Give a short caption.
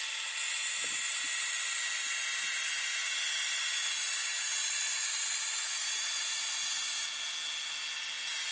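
Cordless drill running at a steady speed, spinning a 3-inch black foam polishing pad loaded with polishing compound against a plastic taillight lens. It gives an even motor whine that holds the same pitch throughout.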